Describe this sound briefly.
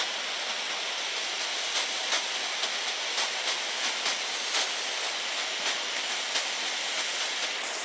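Handheld propane torch burning with a steady, even hiss as its flame chars the surface of oak, with small crackles throughout.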